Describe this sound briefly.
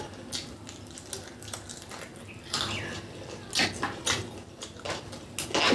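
Close-up eating sounds of rice and curry eaten by hand: wet lip smacks, chewing and fingers squishing rice on a plate, as irregular sharp wet clicks.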